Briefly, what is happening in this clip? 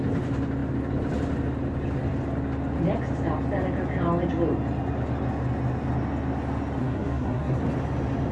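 City bus engine and drivetrain droning steadily, heard inside the passenger cabin.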